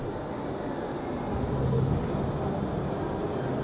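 Mack Rides spinning coaster car rolling slowly forward along the station track, a steady rumble with a low hum that swells about two seconds in.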